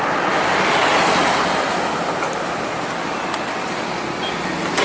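Road traffic passing: a steady rush of tyre and road noise that swells about a second in and slowly fades, with another vehicle coming up near the end.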